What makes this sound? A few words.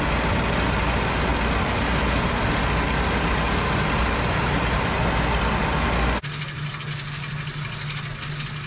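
tractor and baler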